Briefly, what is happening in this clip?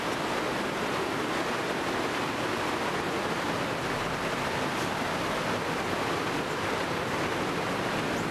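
Mountain torrent rushing and churning white through a narrow rock gorge: a loud, steady rush of water.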